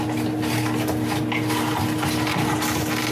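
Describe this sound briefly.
Irregular clicks, taps and scrapes of a hand tool picking softened old glue out of a headlight housing after the lens has been removed.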